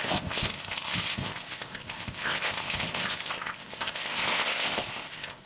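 Plastic air-column packaging crinkling and rustling as hands pull a radio-control transmitter out of it. The dense crackle dies down about five seconds in, leaving a few soft handling clicks.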